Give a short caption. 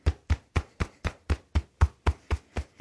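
Rhythmic percussion massage by hand on a person's back.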